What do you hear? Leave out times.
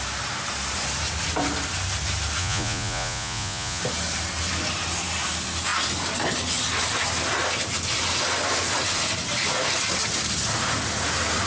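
Water spray from a hose wand hissing as it washes down the bare, rusty sheet-steel floor of a 1973 Ford F-250 crew cab cab, with irregular spatters as the jet hits the metal.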